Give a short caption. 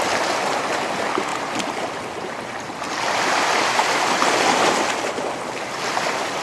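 Ocean waves breaking on a beach.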